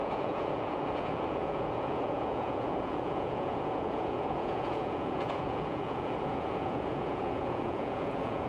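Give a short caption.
Inside a series 485 electric train car running at speed: steady wheel and running noise.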